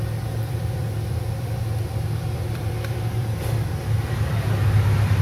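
Steady low hum, growing louder about three and a half seconds in.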